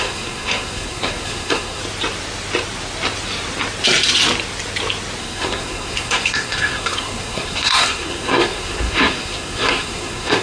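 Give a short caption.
Plantain chips being bitten and chewed: many short, crisp crunches at an irregular pace.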